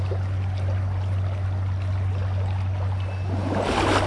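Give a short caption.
Flowing river water over a steady low hum.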